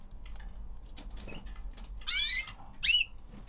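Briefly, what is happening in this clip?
Domestic canaries chirping.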